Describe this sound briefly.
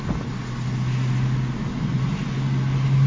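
Lexus IS200's 1G-FE straight-six heard from inside the cabin while being driven, running on a standalone Speeduino ECU. The engine note climbs and falls several times as the car accelerates and eases off, with two main pulls.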